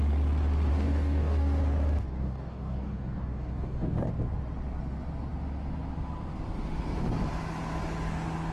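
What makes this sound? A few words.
tractor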